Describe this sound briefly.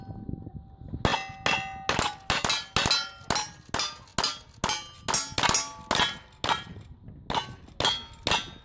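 Competitive rapid gunfire from two shooters, revolver and long-gun shots hitting steel plate targets. Each hit rings with a metallic clang.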